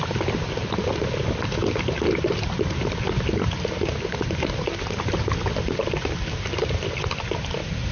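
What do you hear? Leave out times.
Carbonated ginger ale poured steadily from a 2-liter plastic bottle into a steel pot of water and cut fruit, splashing in a continuous stream.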